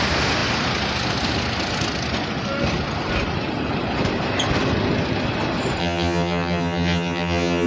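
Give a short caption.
Passenger train carriages rolling past close by: a steady rumble of wheels on the rails with a few sharp clicks.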